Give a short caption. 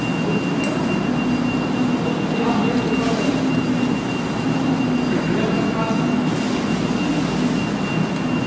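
Steady restaurant room noise.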